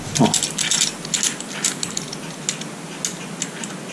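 Key being worked in an EVVA 4KS modular door cylinder: a run of small, irregular metallic clicks as the cylinder's key-verification mechanism reads the key.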